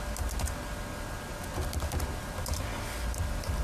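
Typing on a computer keyboard: a few short runs of quiet key clicks with pauses between them.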